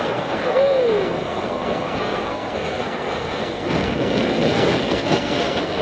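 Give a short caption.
Skis sliding and scraping over packed snow while the skier moves downhill, with wind buffeting the camera microphone; the noise swells and fades with the turns.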